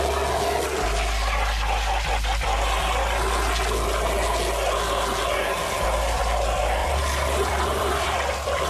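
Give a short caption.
Pressure washer jet spraying rubber truck floor mats and concrete: a steady, loud hiss of water spray.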